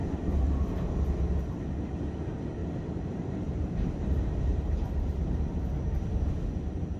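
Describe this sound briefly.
New York City subway train running along the tracks, heard from inside the car: a loud, steady low rumble of wheels and running gear.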